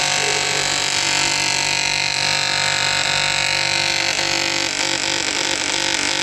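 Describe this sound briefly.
Merkle MobiTIG 180 AC/DC TIG welding arc at about 110 A.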